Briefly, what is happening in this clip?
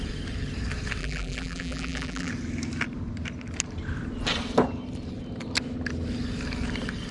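Casting and retrieving with a spinning rod and reel: reel handling and clicks.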